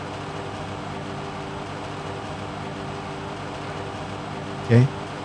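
Steady low background hum of room tone, even and unchanging, with faint steady tones in it.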